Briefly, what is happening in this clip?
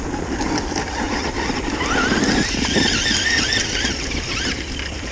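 Brushed 14-turn electric motor of a 2WD Traxxas Stampede RC truck on a 3S battery, whining up and down in pitch as the truck speeds up and slows across grass and gravel.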